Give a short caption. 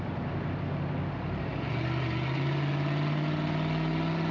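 Lexus GX470's 4.7-litre 2UZ-FE V8 with a straight-piped exhaust (muffler removed), accelerating hard through a tunnel. The exhaust note climbs in pitch as it revs out.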